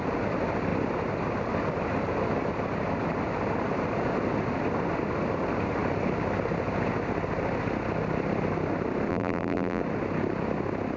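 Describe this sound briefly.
Ilyushin Il-14's Shvetsov ASh-82T fourteen-cylinder radial engine idling steadily while warming up, its propeller turning slowly.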